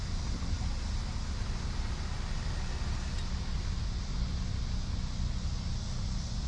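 Steady outdoor background noise: a low rumble with a hiss above it, with no distinct event standing out.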